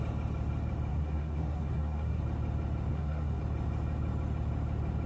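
Steady low mechanical hum, like a motor or appliance running, with no change in pitch or level.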